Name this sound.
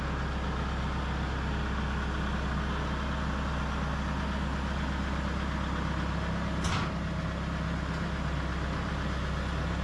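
engine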